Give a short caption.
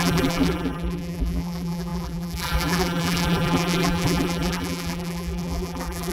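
Small sea waves breaking and washing up a sandy beach.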